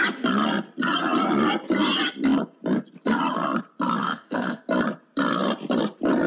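Wild pig grunting: a quick run of loud grunts, about two a second, starting after a brief silence.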